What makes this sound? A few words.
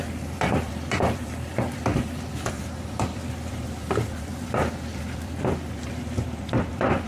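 spoon stirring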